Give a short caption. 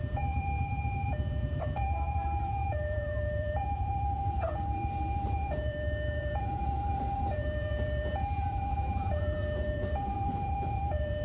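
Railway level-crossing warning alarm sounding its two-tone signal, a higher and a lower tone alternating in a steady repeating pattern, while an electric commuter train rumbles past the crossing.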